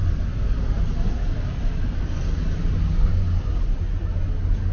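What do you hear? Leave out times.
A steady low rumble, with no distinct events standing out, typical of outdoor street ambience with vehicles.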